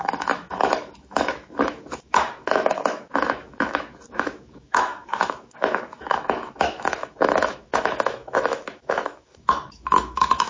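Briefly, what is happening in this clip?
Sticks of chalk being bitten and chewed.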